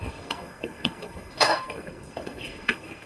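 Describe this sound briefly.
Computer keyboard keys clicking faintly and irregularly as a search query is typed.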